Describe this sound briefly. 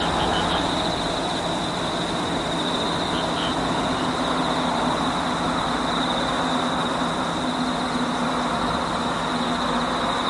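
Summer field ambience: a chorus of frogs and insects, with a steady high-pitched trill and rhythmic pulsed calls.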